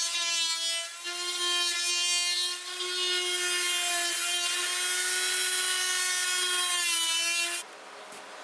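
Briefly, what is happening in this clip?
Oscillating multi-tool cutting into drywall: a steady buzz that dips briefly several times.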